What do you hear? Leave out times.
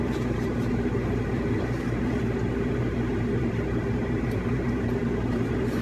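A steady low mechanical hum, with a few faint soft clicks over it.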